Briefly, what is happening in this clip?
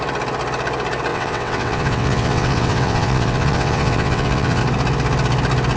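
JCB backhoe loader's diesel engine running steadily while the backhoe arm works gravel.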